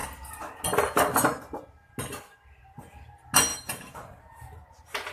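Short metal cylinders cut from cans knocking and clinking against each other as they are picked up and stacked, in a series of sharp clanks with a bright metallic ring.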